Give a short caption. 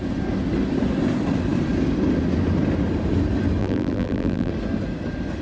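Freight train's tank cars and covered hopper cars rolling past close by, steel wheels rumbling steadily on the rails.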